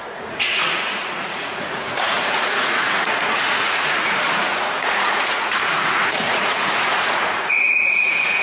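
Ice hockey play in an echoing rink: steady wash of skates and players with several sharp knocks of sticks, puck and boards, and a referee's whistle blown once for about a second near the end.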